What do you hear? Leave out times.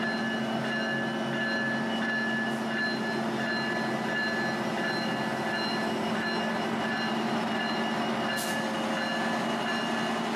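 Diesel commuter-train locomotive moving off slowly: a steady engine drone with a low hum and several held whining tones above it. A few short sharp bursts of noise break in.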